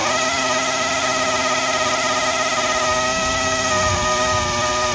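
Hand-held drill running steadily under load, turning a piloted reamer in an axle bolt hole of a Cessna 140 landing gear leg to open it up for a solid axle. A steady whine that dips and picks up again just after the start.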